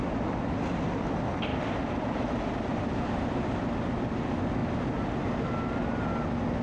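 Car ferry's diesel engines running steadily under load while it manoeuvres to berth, a continuous rumble with a low hum.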